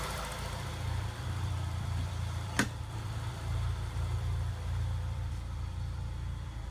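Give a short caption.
Peugeot 406 engine idling steadily, warming up to normal operating temperature with flush and water in the cooling system.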